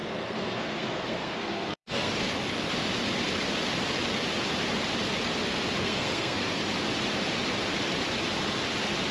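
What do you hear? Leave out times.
Waterfall on Shoal Creek pouring over a rock ledge: a loud, steady rush of falling water.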